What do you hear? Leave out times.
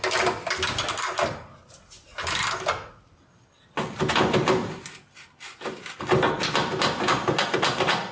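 Hand-tool work on the 1956 Chevrolet's steel front-suspension parts: bursts of rapid, sharp metal strikes and clanks, broken by short pauses.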